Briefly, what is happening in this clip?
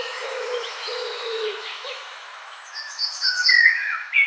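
Forest birdsong.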